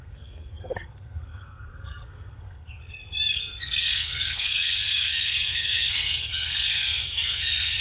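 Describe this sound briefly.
Birds chirping.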